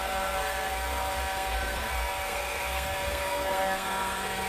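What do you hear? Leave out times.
DIY CNC router's 500 W spindle running steadily with a 4 mm single-flute carbide end mill cutting into hardwood to engrave lettering.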